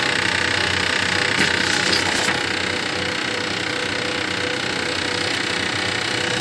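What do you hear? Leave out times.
HP LaserJet laser printer running with a steady mechanical hum and whir.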